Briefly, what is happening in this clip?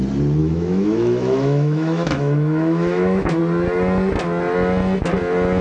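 Suzuki GSX-R1000 inline-four superbike engine running on the dyno.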